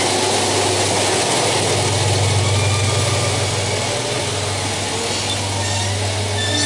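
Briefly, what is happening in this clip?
Tosa Kuroshio Railway 9640 series diesel railcar's engine running with a steady low hum as the railcar rolls slowly along the platform and comes to a stop.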